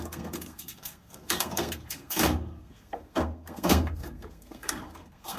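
Irregular clunks, clicks and rattles of plastic and sheet-metal parts as gloved hands pull at the wiring inside a front-load washing machine's cabinet, with a few louder knocks.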